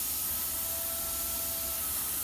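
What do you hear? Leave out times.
Portable flange face serration machine running on a pipe flange, its hose-fed drive motor giving a loud steady hiss as the tool head turns around the flange face, with a faint whine that comes and goes.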